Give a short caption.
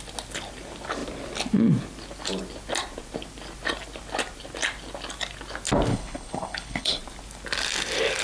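Close-miked eating sounds.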